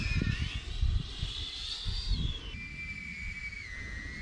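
SUB400 speed quadcopter with eight-blade props: a high-pitched whine from its motors and propellers falls in pitch as it pulls away after a fast pass, then steadies and steps down slightly near the end. Gusty low rumbling sits underneath.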